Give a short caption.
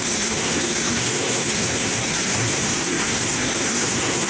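Automatic high-speed twisted-rope-handle paper bag machine running: a steady mechanical rush and hiss with a regular repeating clatter as it turns out bags.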